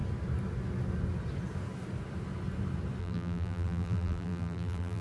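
Outdoor background sound: a steady low rumble with no distinct event standing out.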